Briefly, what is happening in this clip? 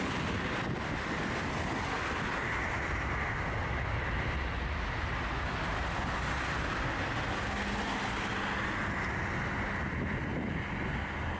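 Airbus A321 twin jet engines at takeoff power: a loud, steady rushing noise as the airliner rolls down the runway, lifts off and climbs away.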